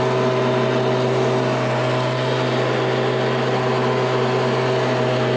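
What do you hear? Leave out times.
Stihl two-stroke leaf blower running steadily: an even engine drone under the rush of air blowing dry leaves.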